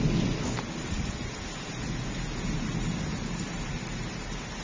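Steady heavy rain during a thunderstorm, with a low thunder rumble fading away in the first second.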